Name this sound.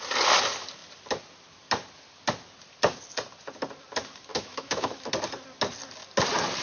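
chopping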